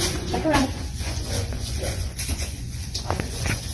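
A person's voice briefly, a little after the start, over a steady low background rumble, with two faint clicks late on.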